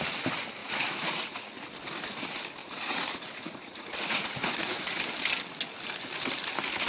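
Dry palm fronds rustling and crackling as a horse rubs her body against them to scratch, in repeated surges.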